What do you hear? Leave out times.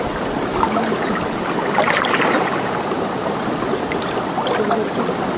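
Small wind-driven ripples lapping at a reedy riverbank: a faint, steady water wash with little splashes.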